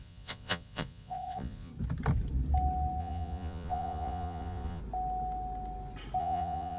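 A few clicks, then the Cadillac CTS's engine starts and runs at a steady low idle. A single-tone warning chime sounds over it, repeating about once a second.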